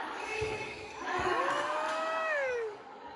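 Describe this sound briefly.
A volleyball being struck and bouncing on a hard gym floor during a rally: a few sharp thuds that echo in the large hall. Players shout over it.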